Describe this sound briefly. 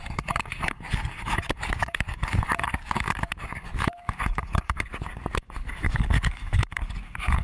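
Close-up handling noise on a small action camera.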